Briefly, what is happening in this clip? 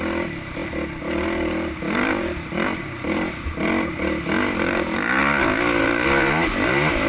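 Dirt bike engine revving up and down again and again as it is ridden, with a few sharp knocks from the bike hitting bumps.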